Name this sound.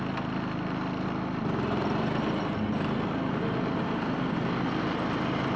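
lawn tractor engine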